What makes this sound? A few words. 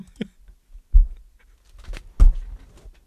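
laughter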